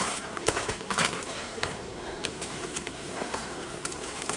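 Bubble-wrap packaging being handled and opened: soft plastic rustles and crinkles with a few sharper clicks, most of them in the first second or so.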